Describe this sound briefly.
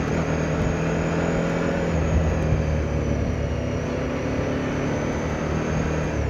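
Motorcycle engine running under way, its pitch rising and falling as the rider throttles and shifts, over steady wind and road noise.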